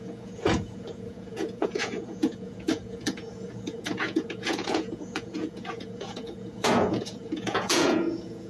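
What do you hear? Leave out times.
Clinks and knocks of a crock pot and its lid being handled and set down.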